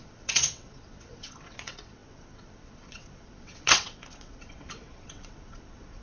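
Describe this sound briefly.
Sharp clicks and clacks of shells and fish bones being handled over a plate as food is picked apart by hand.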